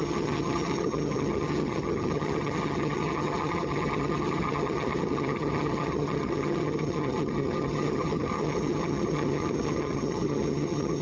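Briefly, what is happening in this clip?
Small multirotor drone running steadily in flight: a constant rush of propeller wash and motor noise over the on-board camera's microphone, with a thin steady high whine.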